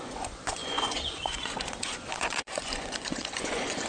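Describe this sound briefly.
Footsteps crunching and scraping on a rocky, gravelly mountain trail, with a bird giving two short high chirps.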